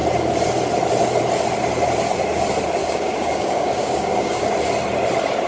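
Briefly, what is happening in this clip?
Cabin noise of a Kawasaki C151 metro train fitted with permanent-magnet synchronous traction motors, running between stations: a steady rumble and rolling noise.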